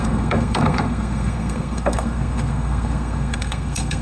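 Scattered light clicks and taps, in a few small clusters, from a screwdriver probing down a spark plug hole onto the piston of a blown Genesis Coupe 2.0T engine. The engine is set at top dead center, and the taps are a check for piston play in the suspect cylinder 4.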